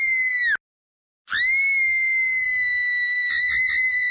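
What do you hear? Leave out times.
High-pitched, eerie scream.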